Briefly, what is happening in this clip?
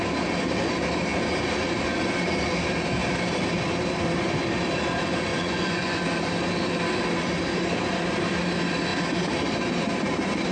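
Loaded ethanol tank cars of a fast freight train rolling past: a steady roar of steel wheels on rail.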